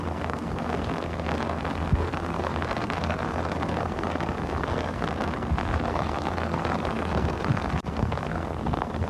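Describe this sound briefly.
Rain falling steadily on a clear plastic umbrella canopy.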